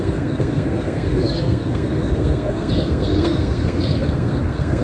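Crickets chirping faintly, a high chirp repeating at an even rate, with a few louder chirps, over a low steady rumble of surf.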